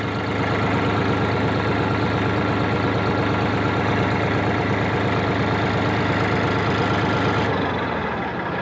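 A Massey Ferguson 2605 tractor's diesel engine idling steadily, running on with the ignition key pulled out, since this mechanical diesel needs the battery only to start. Near the end it winds down and stops.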